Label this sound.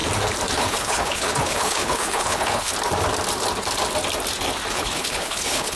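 rain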